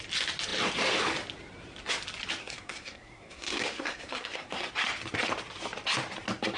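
Plastic-wrapped packs and small cardboard boxes rustling, crinkling and knocking as they are handled in a cardboard shipping box, in irregular short bursts.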